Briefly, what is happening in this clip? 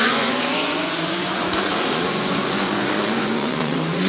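GT3 race cars accelerating hard one after another, engines climbing in pitch through each gear and dropping back at the upshifts, the sound swelling and fading as each car goes by.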